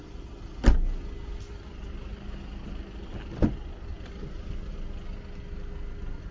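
Volkswagen Golf hatchback tailgate shutting with a heavy thud about half a second in, followed by a lighter knock a few seconds later and a faint click near the end, over a steady low hum.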